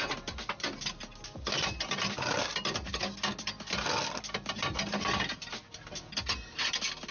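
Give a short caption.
Quick, irregular metallic clicking and clinking as a band clamp on a steel exhaust pipe joint is fitted and tightened.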